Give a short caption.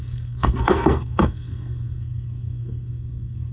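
Handling noises as a painted balsa crankbait is wrapped in mesh netting.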